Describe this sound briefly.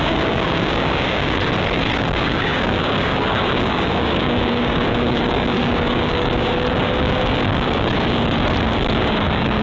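Yamaha R6 inline-four sport bike riding at speed, with loud wind rushing over the microphone covering most of the sound.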